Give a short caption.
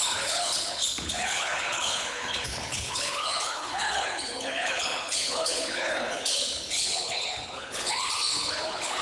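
Basketball game in a gym: a ball bouncing and thudding on the court, with players and spectators talking and calling out throughout, all echoing in the large hall.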